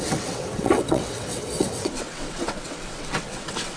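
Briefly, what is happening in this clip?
Kitchen work sounds: irregular light knocks and rubbing.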